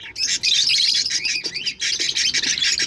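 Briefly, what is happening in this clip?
Caged budgerigars chirping and warbling in quick, broken bursts of chatter.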